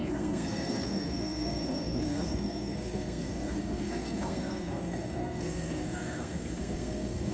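Traction equipment of a CPTM Série 2000 electric multiple unit running: a loud, steady rumble with thin high-pitched whines over it and brief wheel squeals.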